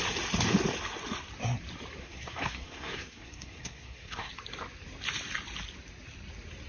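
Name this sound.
dog splashing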